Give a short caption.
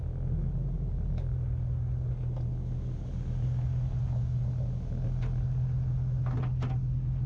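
Pickup truck engine running steadily with a constant low hum, with a few sharp knocks and clicks over it.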